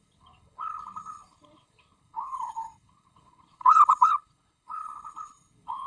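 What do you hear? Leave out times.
Zebra dove cooing in a lure call.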